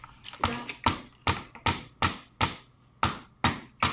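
A large kitchen knife struck down again and again onto a cooked blue crab on a plate, chopping into the shell: sharp, evenly paced knocks, two to three a second.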